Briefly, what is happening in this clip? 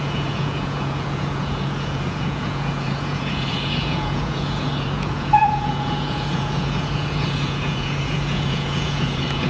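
Manning Wardle L class saddle tank steam locomotive drifting slowly toward the listener with one coach.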